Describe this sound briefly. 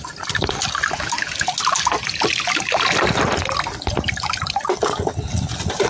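Water dripping and splashing as a wet fishing net full of small fish is hauled up and emptied over the side of a wooden boat.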